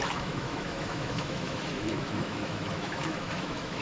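Steady rush and slosh of shallow river water around people wading, with a faint sharp click about three seconds in.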